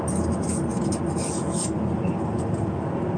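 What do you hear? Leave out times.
A kitchen knife scraping and peeling the skin off a celtuce (stem lettuce) stalk in quick, irregular strokes, over a steady low background hum.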